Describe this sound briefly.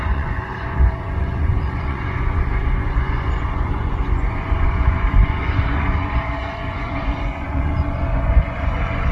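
Paramotor engine and propeller droning steadily in the distance.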